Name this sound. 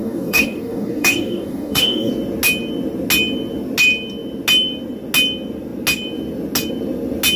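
hammer on anvil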